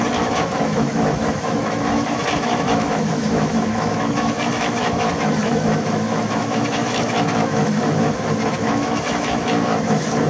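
A motor-driven machine running steadily with a constant hum, unchanged throughout.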